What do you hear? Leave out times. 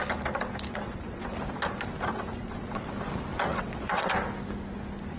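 Scattered small clicks and taps of soldering work.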